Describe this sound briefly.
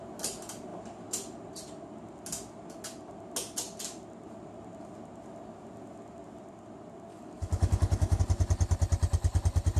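Ratchet tie-down strap being cranked to tension ATV half-tracks made of studded winter tyres.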